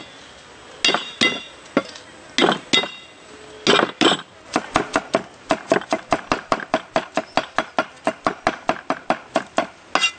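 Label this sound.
knife chopping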